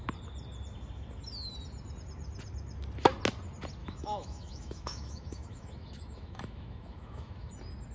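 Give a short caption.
Tennis balls struck by rackets and bouncing on a hard court: scattered sharp pops.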